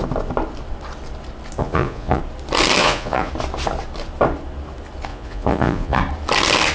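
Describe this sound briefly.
Tarot deck shuffled by hand: a run of short card slaps and flutters.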